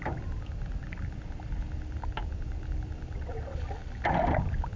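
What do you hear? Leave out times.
Water splashing and sloshing as a bass is released by hand at the surface.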